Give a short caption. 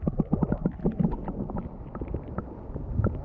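Muffled water sound picked up by a camera held underwater.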